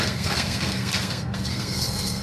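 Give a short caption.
A wire whisk scraping and clicking against a stainless steel bowl as it stirs melted shortening and cocoa, over a steady low hum.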